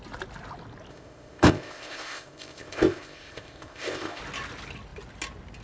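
A bucket dipped into lake water over the side of a small boat: water splashing and trickling, with two loud knocks about a second and a half apart.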